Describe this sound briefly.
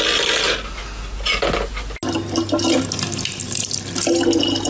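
A metal bowl clattering on a wooden floor in a string of short knocks and scrapes.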